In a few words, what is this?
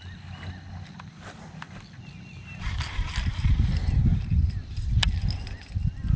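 ambience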